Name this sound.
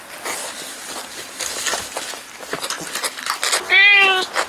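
cat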